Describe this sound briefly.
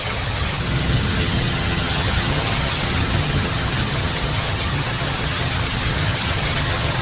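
Steady rain with rolling thunder.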